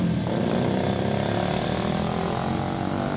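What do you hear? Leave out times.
Motorcycle engines running close by on the road, their pitch rising and falling as they pass.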